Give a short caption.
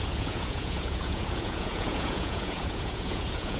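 Wind buffeting the microphone over the wash of the sea around a boat: a steady rushing noise with a low rumble.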